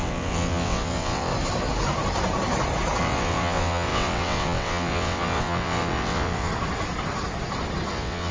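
Train of cabooses rolling slowly past on the adjacent track, pushed by a Shay geared steam locomotive, over a steady hiss of steam.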